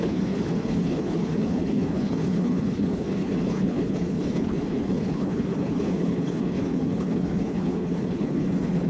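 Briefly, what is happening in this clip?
Moscow metro 81-760/761 "Oka" train running at speed between stations, heard inside the car: a steady rumble of wheels on rail and running gear.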